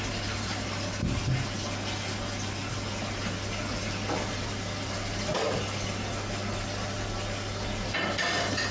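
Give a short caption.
A cardboard ice-cream tub being handled and turned in the hands: irregular knocks, taps and scrapes of fingers on the container, over a steady low hum.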